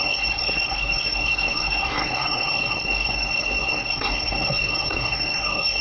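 Steady high-pitched drone of cicadas, an unbroken whine. A single sharp click comes a little over four seconds in, with a fainter one about a second later.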